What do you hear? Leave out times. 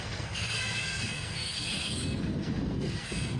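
Intermodal freight train of trailers on flatcars rolling past, a steady rumble of steel wheels on rail with high-pitched wheel squeal coming and going in repeated stretches.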